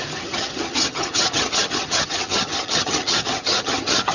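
Hand saw cutting through a thick branch in steady back-and-forth strokes, about three a second, the blade tending to bind in the cut.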